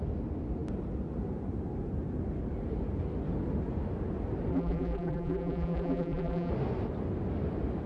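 Steady low rumble of wind noise with no pitch to it, holding an even level throughout.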